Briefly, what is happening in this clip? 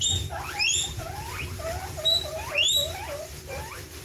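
Guinea pigs squealing (wheeking).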